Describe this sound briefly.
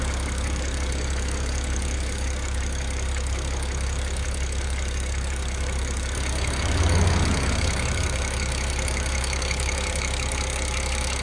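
BMW N54 twin-turbo inline-six idling steadily, its high-pressure direct injectors ticking loudly because the sound-absorbing top engine cover is off. This loudness is normal for this engine and is not a fault.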